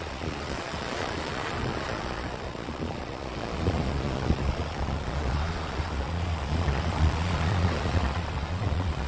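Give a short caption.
Wind buffeting the microphone while cycling.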